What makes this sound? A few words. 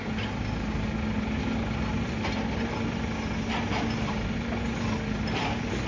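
diesel engine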